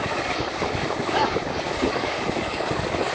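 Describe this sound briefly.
An old tyre being dragged over a concrete road by a yoked pair of Ongole bulls in tyre-pulling training: a continuous rough scraping rumble.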